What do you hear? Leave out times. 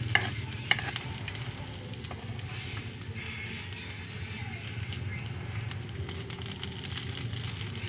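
Green beans and carrots sizzling in a wok over a wood fire, with a metal spatula scraping and clinking against the pan as they are stirred.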